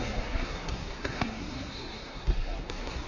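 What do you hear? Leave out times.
Boxing sparring: gloved punches thudding on bodies and guards and feet shuffling on the ring canvas, an irregular run of thumps and scuffs throughout.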